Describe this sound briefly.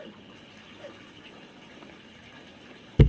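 Steady whirring hiss of an Axial SCX10 Honcho RC crawler's electric motor and gears as it crawls over a dirt pile, with a few faint short chirps.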